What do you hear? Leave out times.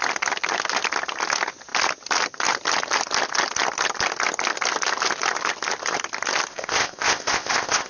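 A large group of people clapping their hands in quick, steady unison.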